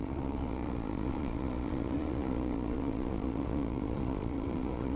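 Motorcycle engine running steadily at an even cruising speed, heard from on the bike itself.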